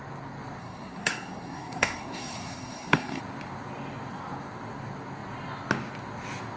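Kitchen handling knocks: a small spoon tapping and plastic mixing bowls being moved on the counter, four sharp clicks spread apart, the loudest about two and a half seconds in, over a steady low hum.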